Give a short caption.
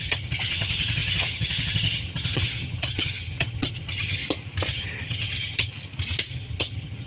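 Hand hammers striking gold-bearing ore rocks: sharp, irregular clacks of steel on stone, sometimes several in quick succession, from two men crushing the ore by hand. A steady high hiss and a low hum run underneath.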